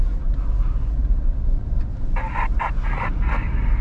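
Maruti Suzuki Jimny's 1.5-litre four-cylinder petrol engine and tyres working over a rocky riverbed, heard from inside the cabin as a steady low rumble. A higher, scratchy noise comes and goes twice in the second half.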